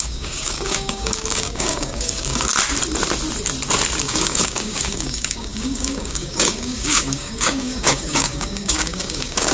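Scissors cutting through a plastic courier wrap and packing tape on a cardboard box, with the plastic crinkling and tearing: a run of sharp snips and crackles, the loudest about two and a half seconds in.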